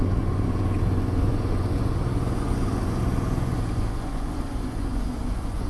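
Motorcycle engine running at a steady cruise while riding, under a steady rush of air and road noise. The engine note eases slightly about three and a half seconds in.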